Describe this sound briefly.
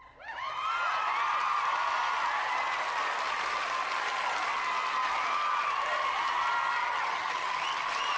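A large audience applauding with cheering voices over the clapping.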